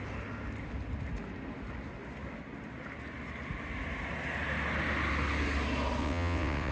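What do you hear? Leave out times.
A vehicle engine runs with a low, steady drone that swells and eases several times.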